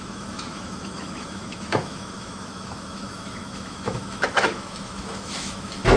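Kitchen handling sounds: a few light knocks and clicks of containers and utensils, then a louder thump near the end, over a faint steady hum.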